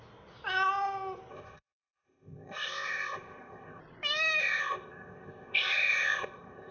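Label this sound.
cat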